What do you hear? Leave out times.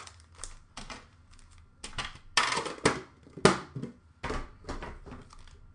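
Upper Deck hockey card pack wrappers crinkling and tearing as packs are ripped open.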